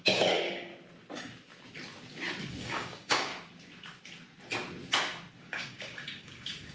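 A metal ladle stirring and scraping a wet curry of kidney beans, potatoes and peas in a metal kadhai, in a series of uneven sloshing strokes, the loudest about half a second in. The beans and their cooking water have just been added to the frying masala.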